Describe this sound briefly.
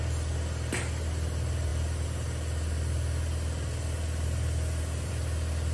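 Steady low hum of a hot melt glue unit, with a few light clicks as the handgun is handled.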